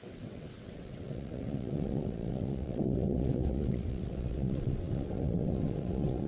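Rolling thunder over a faint hiss of rain. The deep rumble sets in suddenly about half a second in, builds to its loudest near the middle, and keeps rolling in swells.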